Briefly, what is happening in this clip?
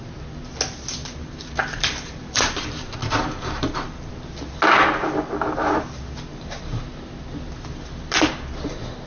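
Rigid plastic card holders clacking against each other as graded-style sports cards are flipped one by one from the front to the back of a stack.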